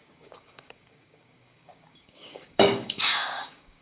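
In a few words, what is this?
cough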